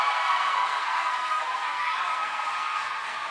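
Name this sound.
audience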